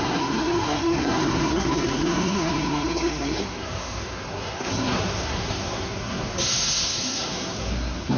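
Yawei PET preform injection moulding machine running: a steady hum with a held tone that stops about three and a half seconds in, scattered clicks and knocks, and a sudden hiss of released air about six and a half seconds in that fades over a second.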